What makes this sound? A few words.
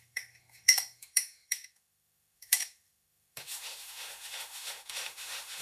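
spoon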